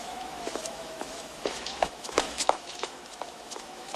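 Footsteps on street pavement, a handful of sharp steps clustered between about one and a half and three seconds in, over a faint steady tone.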